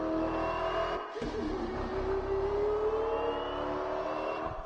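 Mouth imitation of a Dodge Challenger engine revving, voiced through a paper towel tube into a microphone. The pitch climbs, drops about a second in, then climbs again for a few seconds before breaking off near the end.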